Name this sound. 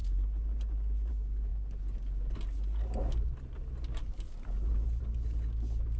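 jeep engine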